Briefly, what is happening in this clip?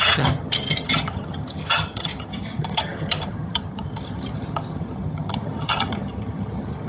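Steel shift forks and shift rail of a T5 transmission clinking and rattling against the cast aluminum shift cover as they are worked into place by hand.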